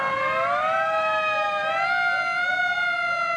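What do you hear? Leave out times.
Fire truck sirens sounding in a parade, several overlapping: each winds up quickly in pitch.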